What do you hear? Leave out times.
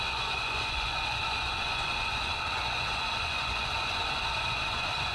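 Steady hiss and hum with a low rumble underneath and several steady high tones, unchanging throughout.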